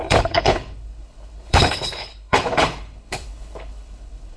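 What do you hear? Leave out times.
Lump hammer striking a welded cast-aluminium piece clamped in a bench vise, a break test of the weld.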